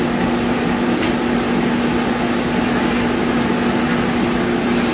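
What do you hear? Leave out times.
Airless paint sprayer in use: a steady hiss from the spray gun as it atomises white 2K coating, thinning out briefly a few times, over a constant machine hum.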